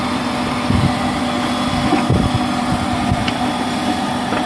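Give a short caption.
Electric booster pump motor running with a steady hum. A few light knocks and rustles come from the cable being handled against the pump's panel box.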